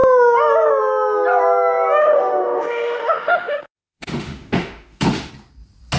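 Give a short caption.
A small dog and people howling together.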